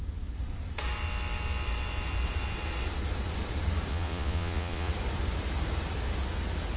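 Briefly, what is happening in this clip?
Analogue television static.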